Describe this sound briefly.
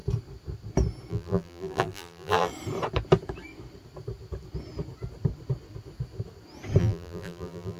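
A rubber eraser rubbed back and forth over a small copper coin on a plastic tray: quick, irregular scrubbing strokes with a few louder rubs, polishing dirt and tarnish off the coin's face.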